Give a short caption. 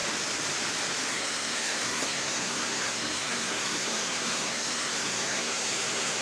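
Rain pouring steadily: an even, unbroken hiss of drops hitting the street and a wet ledge just outside the window.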